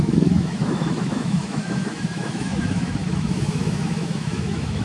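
Nepal Airlines Airbus A330's twin jet engines running at low taxi thrust as the airliner lines up on the runway, a steady low rumble that eases slightly about half a second in.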